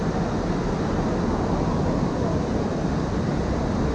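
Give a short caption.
Steady rush of water pouring over a river weir in high flow.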